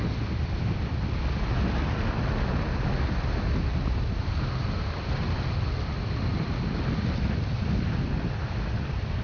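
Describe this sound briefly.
Wind buffeting the microphone: a loud, steady rush, heaviest in the low end and unbroken throughout.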